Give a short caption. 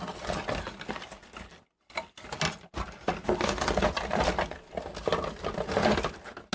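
Hands handling the circuit boards and wiring harnesses of a Mitsubishi HS-700 portable VCR as it is taken apart: dense clicking, rattling and rustling of boards, wires and plastic connectors.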